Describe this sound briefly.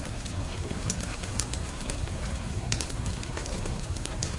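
Wood fire crackling, with irregular sharp pops over a steady low rumble, mixed with a soft hiss of light rain.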